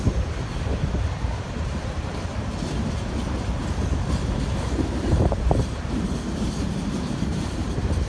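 Freight cars of a manifest train rolling past: a steady low rumble and clatter of steel wheels on the rails, with a brief louder burst and a short squeal about five seconds in.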